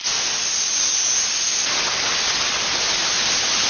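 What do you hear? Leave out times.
Ryobi electric car polisher with a sponge buffing pad, running against roof paint: a steady whirring hiss.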